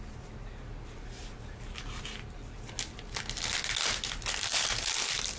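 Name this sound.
foil wrapper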